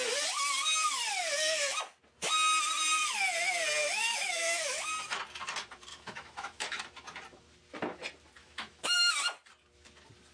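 Air-powered cut-off wheel slicing through the rusted steel of a Triumph TR6 chassis frame to cut out rot: a high whine that sags in pitch as the disc bites and climbs again as it frees up. It runs as two cuts with a short break about two seconds in. A run of sharp clicks and knocks follows, then a brief burst of the tool spinning freely near the end.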